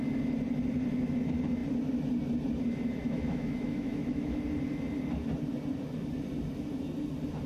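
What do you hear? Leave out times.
Train running along the track at speed: a steady low hum and rumble of the wheels on the rails, with a faint high whine that comes and goes.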